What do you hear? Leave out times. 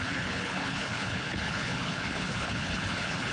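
A knife cutting beef on a wooden chopping block, giving a few short dull knocks.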